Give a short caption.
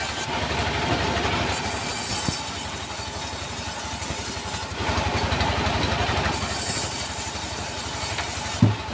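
Diesel engine driving a sawmill band saw, running steadily.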